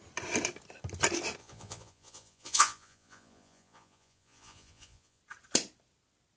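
Hollow plastic toy eggs clattering and rustling against each other as a hand rummages through a pile of them. Then come sharp plastic clicks and two short snaps, about three seconds apart, as a plastic egg is pulled open.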